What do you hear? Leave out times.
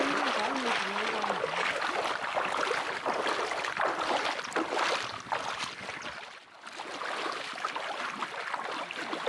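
Water splashing and sloshing as several people wade in shallow water and scoop it into plastic jerrycans.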